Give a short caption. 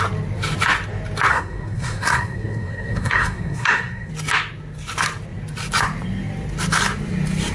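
Knife dicing red kapia pepper strips on a wooden cutting board.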